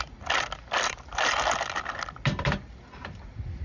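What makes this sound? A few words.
clams in pan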